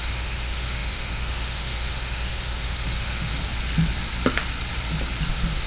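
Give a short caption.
White bass fillets frying in a skillet of canola and olive oil, a steady sizzle.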